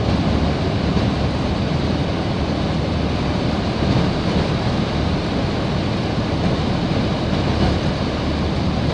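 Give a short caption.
Cabin noise inside a Piper PA-28 light aircraft: a steady drone of the piston engine and rushing air during the approach to land.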